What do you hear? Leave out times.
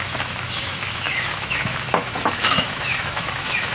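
Domestic chickens clucking in the background.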